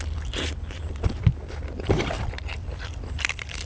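A person biting into and chewing a grilled chicken thigh close to the microphone: irregular small clicks and crunches of the mouth at work.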